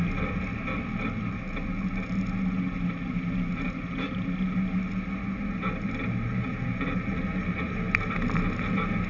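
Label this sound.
vehicle engine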